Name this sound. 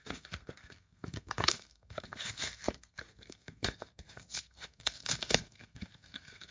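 card pack wrapper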